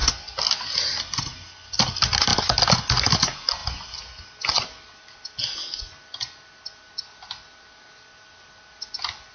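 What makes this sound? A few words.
keyboard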